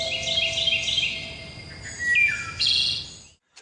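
Birdsong: short high chirps repeated about four a second, then a few lower, falling notes and a last high chirp, fading out near the end.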